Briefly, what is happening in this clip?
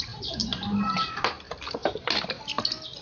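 Water poured from a plastic bottle splashing and dripping onto a motorcycle's metal engine block in irregular splats, wetting the engine before it is scrubbed clean.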